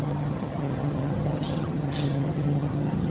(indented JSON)
{
  "title": "Neukölln, Berlin, Deutschland - Berlin. Hermannplatz",
  "date": "2012-04-27 18:30:00",
  "description": "Standort: Nördliches Ende des Hermannplatzes (Sonnenallee). Blick Richtung Nordwest.\nKurzbeschreibung: Passantengespräche, dichter Verkehr, Musik aus Autoradios, Trillerpfeife eines politischen Aktivisten auf dem Fahrrad.\nField Recording für die Publikation von Gerhard Paul, Ralph Schock (Hg.) (2013): Sound des Jahrhunderts. Geräusche, Töne, Stimmen - 1889 bis heute (Buch, DVD). Bonn: Bundeszentrale für politische Bildung. ISBN: 978-3-8389-7096-7",
  "latitude": "52.49",
  "longitude": "13.43",
  "timezone": "Europe/Berlin"
}